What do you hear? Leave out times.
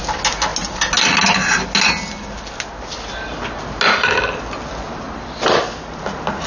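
Vienna sausages sizzling in a nonstick frying pan while wooden chopsticks turn them, with many light clicks of the chopsticks against the pan and sausages.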